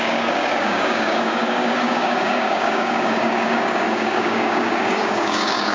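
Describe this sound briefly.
A pack of street stock race cars running hard around a paved oval, their engines a loud, steady, layered drone.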